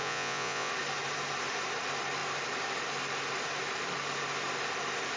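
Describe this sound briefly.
Steady drone of machinery running continuously.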